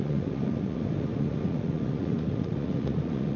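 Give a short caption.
Cabin noise of an Embraer ERJ-170 on its takeoff roll and climb-out, heard from a rear seat: its turbofan engines at takeoff power make a steady low rumble, with a faint steady whine above it.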